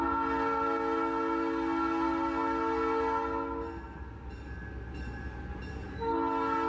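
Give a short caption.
Southern Pacific 3100, a GE U25B diesel locomotive, pulling a passenger train past, its engine rumble growing louder.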